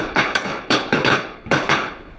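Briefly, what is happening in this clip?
Gunshots from several firearms, pistol and rifle among them.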